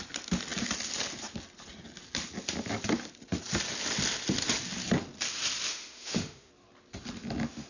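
Plastic shrink-wrap being torn and pulled off a cardboard box, crinkling and crackling loudly in fits and starts, with a brief pause near the end.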